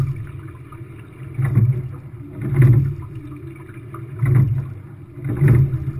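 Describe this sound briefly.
Quadruple sculling shell being rowed at steady pace: sharp knocks from the oars in their oarlocks.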